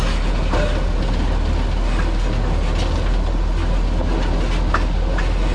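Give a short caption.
The naturally aspirated 11-litre six-cylinder Cummins HBI-600 diesel of a 1949 GE diesel-electric locomotive running steadily, heard from the cab. Scattered light clicks and rattles come through over the engine.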